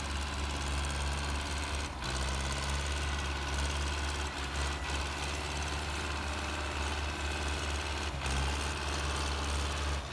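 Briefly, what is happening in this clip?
Belarus MTZ-50 tractor's four-cylinder diesel engine running steadily while it pulls a double-axle trailer loaded with sugarcane.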